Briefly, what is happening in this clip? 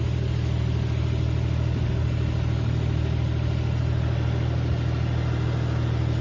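John Deere tractor's diesel engine running steadily, heard close up from the driver's seat as the tractor works across a tilled field.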